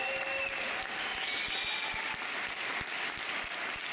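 Large audience applauding, with dense rapid clapping and a few high, held whistles rising over it, one at the start and one near the end.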